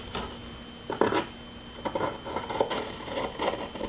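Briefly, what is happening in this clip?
Cardstock being pried and peeled up off a sticky Cricut cutting mat with a spatula tool: faint, irregular scraping, rustling and small ticks as the paper lifts from the mat.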